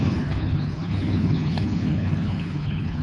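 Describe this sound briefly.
A small vehicle's motor running with a steady low hum as it rolls along a paved road, with a few faint bird chirps.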